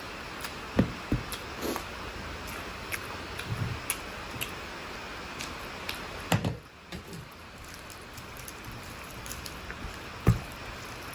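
Close-miked eating of mutton curry with rice: scattered mouth clicks and chewing sounds, with a few louder thumps, over a steady hiss.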